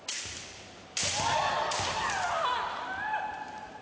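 Women kendo fencers exchanging sharp bamboo shinai strikes with stamps on the wooden floor, one about a third of a second in and another about a second later, followed by long high-pitched kiai shouts whose pitch wavers for about two seconds.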